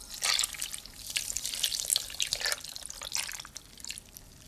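Beef broth poured from a glass measuring cup into a slow-cooker crock, trickling and splashing irregularly over chunks of raw beef roast.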